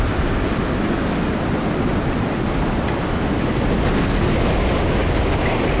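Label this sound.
wind and river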